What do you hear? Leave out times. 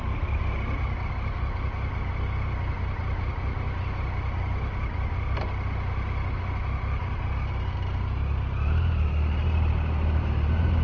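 Road traffic heard from a moving bicycle: cars and other vehicles running close alongside in the next lane, over a constant low rumble of wind on the microphone.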